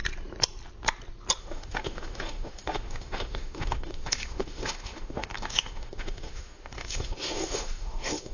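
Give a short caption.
Close-miked chewing and biting of skewered bobo chicken pieces in chilli oil: a dense, continuous run of crunchy mouth sounds with a few louder bites.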